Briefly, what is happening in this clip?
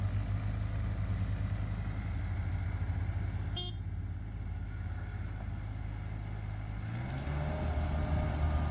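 Kubota 1.1-litre three-cylinder diesel of a Stag TL425 stand-on tracked loader running under operation.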